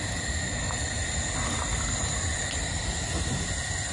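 Steady low rumble with a faint high-pitched whine from a pot of vegetable sauce and chicken stock simmering on the stove while it is stirred with a silicone spatula; two faint light ticks about a second and just under three seconds in.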